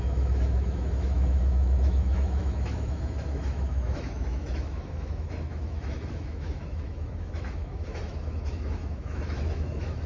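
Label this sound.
freight train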